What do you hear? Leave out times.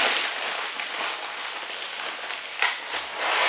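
Wet clay being worked by hand and tool on a thrown pitcher: irregular scraping and rubbing sounds.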